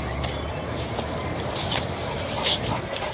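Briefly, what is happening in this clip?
Insects chirring steadily as one even, high-pitched drone, with a few faint clicks scattered through it.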